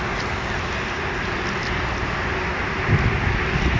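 Wind buffeting the microphone over a steady rumble of traffic, with stronger gusts of low rumble near the end.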